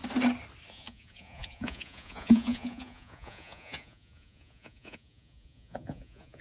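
A toddler whimpering in short cries while an adult's wet hands rub water over his face, with light splashing and patting of hands on skin. The loudest moment is a sharp smack about two seconds in.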